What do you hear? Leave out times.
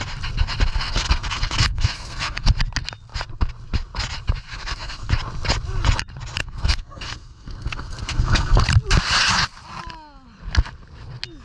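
Skis scraping and chattering over snow, with wind buffeting the microphone and many sharp knocks.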